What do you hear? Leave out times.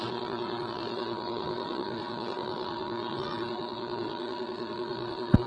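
A steady hum made of many even, unchanging tones, with a few short sharp knocks over it.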